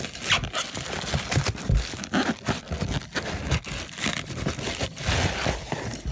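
Plastic packing bag being handled and pulled about by hand: continuous crinkling and rustling with sharp crackles, the loudest crackle about two-thirds of half a second in.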